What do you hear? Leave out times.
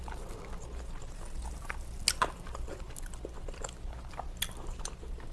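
A person eating spicy cold noodles close to the microphone: chewing and slurping mouthfuls of noodles.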